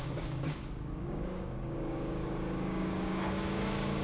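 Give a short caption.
Ford Mustang GT's Coyote 5.0 V8 on a burble tune, straight-piped through long-tube headers, an X-pipe and no mufflers, heard from inside the cabin while driving.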